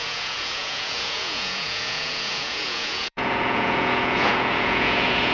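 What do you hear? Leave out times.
Angle grinder with a cutting disc cutting through steel frame tubes: a steady grinding whine in several stretches, each ending in a sudden edit cut.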